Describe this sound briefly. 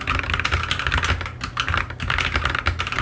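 Fast, continuous touch-typing on a ZSA Moonlander split mechanical keyboard with Kailh Box Black linear switches, one half lubed and the other unlubed, a dense stream of keystroke clacks with a few short pauses. A deep bass boom from the desk resonates under the keystrokes.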